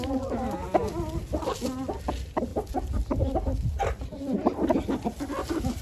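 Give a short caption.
A flock of domestic chickens clucking, many short overlapping calls from several birds at once.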